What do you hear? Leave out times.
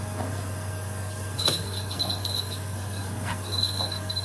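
A tethered brahminy kite flapping up onto a perch.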